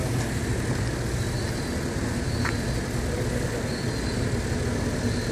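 An engine idling, a steady low rumble, with one brief faint click about two and a half seconds in.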